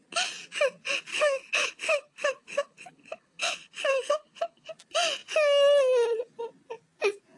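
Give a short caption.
A child crying.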